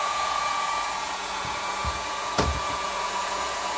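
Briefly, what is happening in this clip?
Small handheld hair dryer running steadily.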